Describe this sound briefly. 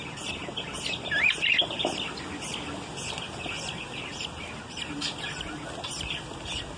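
Budgerigars chirping and chattering without a break. Three louder calls stand out.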